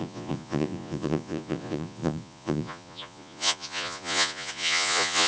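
Fingernails tapping on a tabletop in a quick, uneven run of light clicks. About three and a half seconds in they give way to the steady crackle of a candy wrapper being crumpled in the hand.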